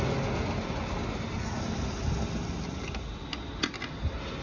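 Petrol pump dispensing fuel through the nozzle into a car's filler neck: a steady rush of flowing fuel over a low pump hum, with a couple of short clicks near the end.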